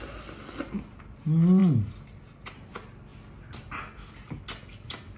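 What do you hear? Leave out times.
Close-up mouth sounds of eating a hairy crab.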